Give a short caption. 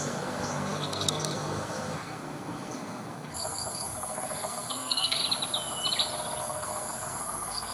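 Small birds calling in quick high chirps over a steady outdoor hiss.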